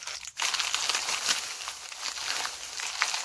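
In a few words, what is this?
packaging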